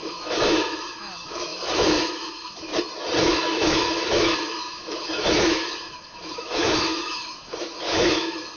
M.Lampis - Mamuthones (carnival) for udo noll
Mamoiada Province of Nuoro, Italy